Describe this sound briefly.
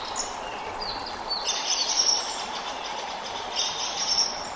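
Steady rush of falling water.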